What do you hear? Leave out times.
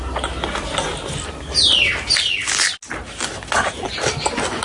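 Close-miked eating sounds.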